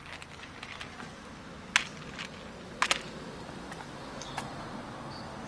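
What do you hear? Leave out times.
Plastic food box with dry cat kibble being handled and set down.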